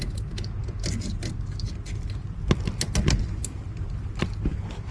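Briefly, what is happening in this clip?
Irregular small clicks and light metallic rattles of wires and terminals being handled inside an air handler's electrical compartment while a heat kit's power and ground wires are connected, over a steady low hum.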